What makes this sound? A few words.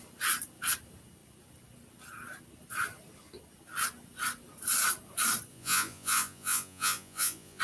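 safety razor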